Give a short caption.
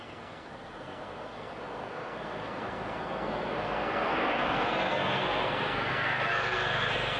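A vehicle passing by.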